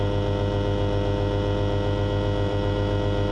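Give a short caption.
Alisport Silent-in motorglider's self-launch engine and propeller heard from the cockpit, running at steady power in the climb. A loud, even drone that holds one pitch throughout.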